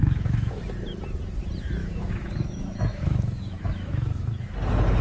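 Asiatic lion growling low, loudest at the start and again about three seconds in, with small birds chirping. A steady low rumbling noise comes in near the end.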